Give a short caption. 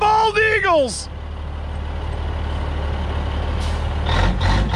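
Caterpillar diesel engine of a 1983 Peterbilt 362 cabover running hard as the truck is driven in donuts on snow, blowing black smoke.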